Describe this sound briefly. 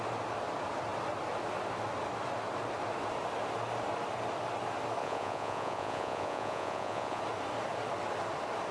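Steady rushing noise of a KC-135 Stratotanker in flight, heard from inside the boom operator's pod, with a faint low hum beneath.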